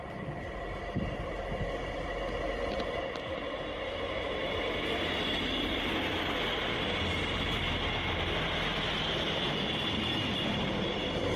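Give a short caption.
ScotRail Class 158 diesel multiple unit running into the platform.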